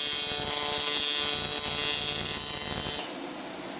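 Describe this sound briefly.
AC TIG welding arc on thick aluminum, from a Primeweld 225 turned up to its full 225 amps, buzzing steadily at one even pitch.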